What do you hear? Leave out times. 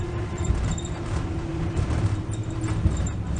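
Wuppertal Schwebebahn suspension railway car in motion, heard from inside the cabin: a steady low rumble of the running gear on the overhead rail, with a steady hum above it.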